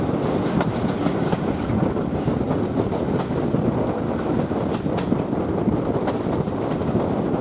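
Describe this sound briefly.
Passenger train running along the track, heard from an open carriage window: a steady rumble of wheels and rushing air.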